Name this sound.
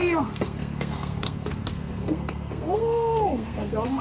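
human voice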